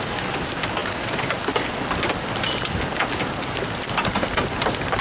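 Heavy rain falling: a steady hiss with many sharp drop hits close to the microphone.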